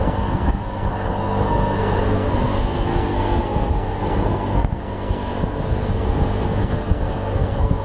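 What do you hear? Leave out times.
Honda Zoomer-X scooter's small single-cylinder engine running steadily while riding, its pitch shifting slightly with the throttle, with wind rumbling on the microphone.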